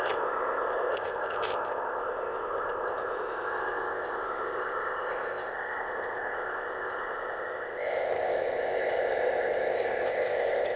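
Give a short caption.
Steady whir of the hydraulic pump in a radio-controlled scale excavator as it works its arm and bucket.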